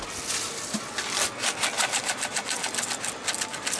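A sharp knock right at the start, then a fast rattle of dry cornflakes being shaken out of a plastic container, several crisp clicks a second.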